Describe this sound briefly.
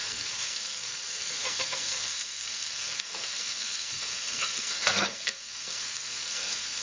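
Sliced ham sizzling as it fries in a frying pan: a steady high hiss with a few small pops.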